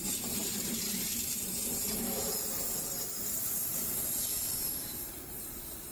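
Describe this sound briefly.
Deutsche Bahn ICE high-speed train rolling in along the platform.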